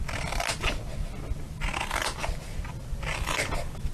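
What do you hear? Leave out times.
Small scissors snipping short slits into scored cardstock.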